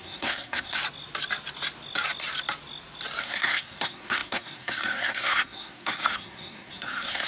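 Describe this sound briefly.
A spoon stirring thick ketchup-based barbecue sauce in a metal pot, scraping and clicking against the pot's sides and bottom in irregular strokes. The sauce is still on the thick side.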